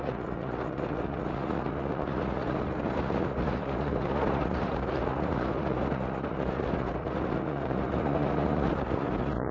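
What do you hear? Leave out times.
2007 Triumph America's 865cc parallel-twin engine running under way, with wind rushing over a helmet-mounted microphone.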